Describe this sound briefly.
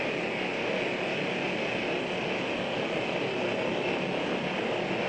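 Jet engines of a Lockheed Blackbird reconnaissance aircraft running: a steady high whine over a loud rushing roar.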